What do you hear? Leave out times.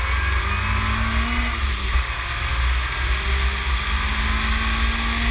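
Ginetta G20 race car's engine heard from the open cockpit over heavy wind rumble.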